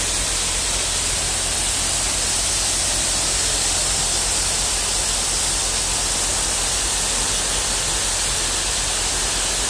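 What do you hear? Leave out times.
Chegem waterfalls and the fast river at their foot: the steady, even rush of falling and churning water.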